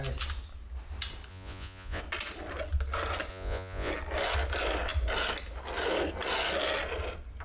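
Small plastic toy cars pushed back and forth on a wooden shelf top, their geared motors whirring in rough, repeated strokes that grow busier from about two seconds in.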